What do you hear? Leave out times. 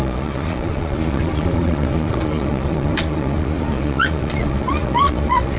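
Airbus A330-223's Pratt & Whitney engines running at low ground power, heard inside the cabin as a steady low rumble.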